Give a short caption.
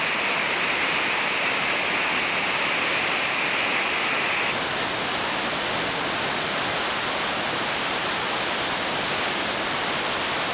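The Bourne river in spate rushing through its gorge: a loud, steady rush of white water from a flash flood.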